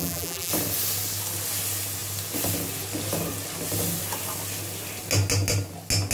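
Sliced onions and spices frying in oil in a stainless steel kadai, sizzling while a steel spoon stirs and scrapes them round the pan. Near the end the spoon knocks sharply against the pan several times.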